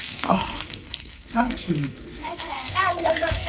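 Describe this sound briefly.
Water running from a garden hose and splattering onto a concrete roof as a man rinses his arms and head under it. People's voices come and go over it.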